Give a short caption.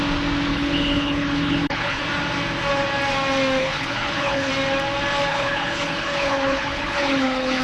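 CLAAS Jaguar 940 self-propelled forage harvester running under load while chopping grass.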